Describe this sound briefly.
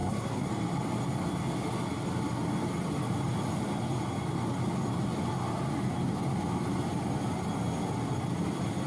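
Pratt & Whitney PW127 turboprop engine of a parked ATR 72 running steadily on the ground, a constant drone with a thin high whine over it.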